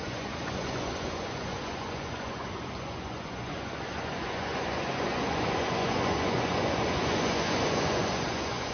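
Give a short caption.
Gentle ocean surf: small waves rolling in and washing over wet sand. The wash swells louder in slow surges.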